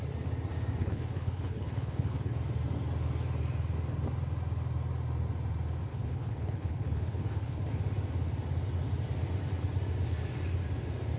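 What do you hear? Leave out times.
Motorcycle running steadily at low speed through town traffic, heard from the rider's seat as a continuous low rumble, with other motorcycles and cars around it.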